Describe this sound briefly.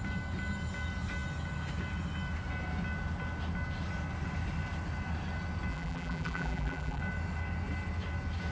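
Freight train of covered hopper cars rolling slowly past, shoved by a Canadian Pacific Geep and GE diesel locomotives.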